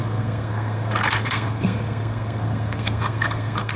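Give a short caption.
Plastic Duplo bricks clicking and knocking as a toddler handles and pulls at them.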